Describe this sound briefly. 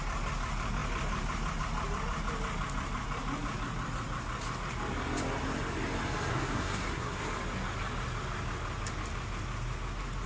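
A motor running with a steady low hum, with a few faint clicks over it.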